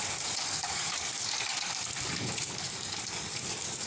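Heavy rain mixed with hail pouring down, a steady dense hiss.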